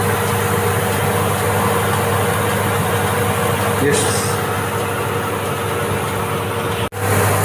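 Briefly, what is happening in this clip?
Fan oven running, its convection fan giving a steady mechanical hum while food bakes inside.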